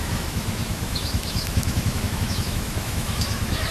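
Outdoor ambience: a low steady rumble with a few faint, short bird chirps.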